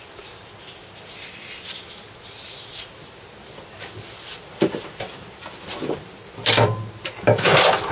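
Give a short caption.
Irregular metal clunks, knocks and scrapes as the piston of a Wolseley WD2 engine is worked up and out of the crankcase, with quiet gaps between.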